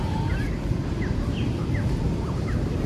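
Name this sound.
animal calls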